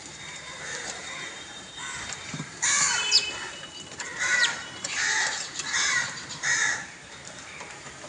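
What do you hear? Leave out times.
Crows cawing repeatedly in short harsh calls, with house sparrows chirping and wings flapping as birds land and take off.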